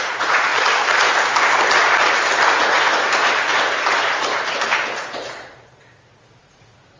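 Audience applauding, a dense spell of clapping that dies away about six seconds in.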